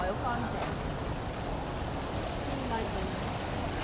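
Busy city street ambience: a steady background hiss with faint snatches of passersby talking, clearest in the first moment.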